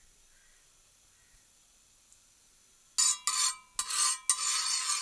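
Metal spatula scraping across a flat iron tawa griddle in a run of quick strokes, spreading cooking oil, starting about three seconds in after a quiet start.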